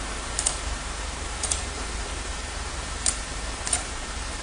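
Five faint computer mouse clicks at irregular intervals, over a low steady hum.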